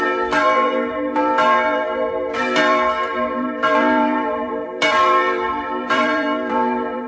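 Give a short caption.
Two bronze church bells swinging and ringing in the tower.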